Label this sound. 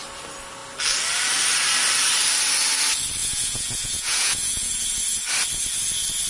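angle grinder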